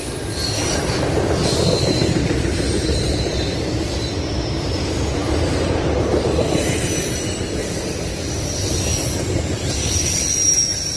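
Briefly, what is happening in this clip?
Norfolk Southern double-stack intermodal freight train rolling past: a steady rumble of steel wheels on the rails, with short, irregular high-pitched wheel squeals over it.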